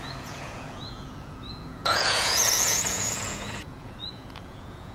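Small electric RC on-road car (LRP Shark 18) running away after a high-speed pass, its sound fading. Nearly a second in, a louder stretch of the car driving across paving stones starts and cuts off abruptly. A bird chirps repeatedly, about once every second.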